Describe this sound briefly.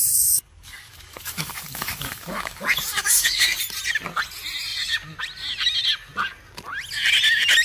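Long-tailed macaques screaming and squealing in a scuffle.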